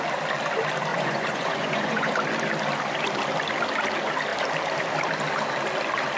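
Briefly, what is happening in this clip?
Forest stream flowing.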